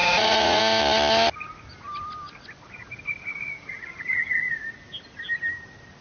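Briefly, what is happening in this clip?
STIHL chainsaw cutting into a large pine log.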